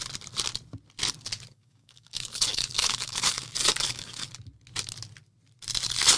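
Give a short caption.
Foil trading-card pack wrappers being torn open and crinkled by hand, in crackling stretches broken by a few brief pauses.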